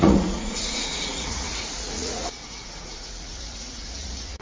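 Shower head spraying water with a steady hiss that cuts off sharply about two and a half seconds in. A knock with a short low tone comes just before the spray, and a quieter room background follows.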